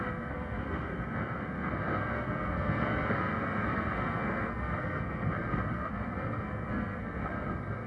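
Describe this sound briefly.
Honda motorcycle running steadily at cruising speed, about 65 km/h, with wind and road noise on the microphone.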